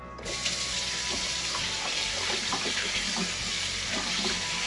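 Kitchen faucet turned on suddenly about half a second in. It runs steadily into a stainless steel sink, splashing over a gutted fish being rinsed by hand.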